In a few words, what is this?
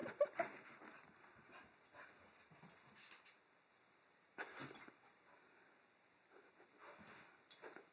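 dog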